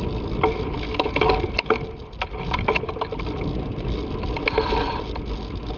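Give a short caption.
Bicycle riding over a dirt jump track: a steady low rumble of tyres on dirt and wind.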